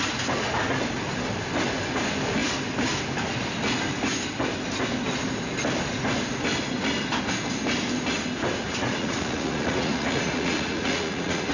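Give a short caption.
EP1M electric locomotive passing with its passenger train.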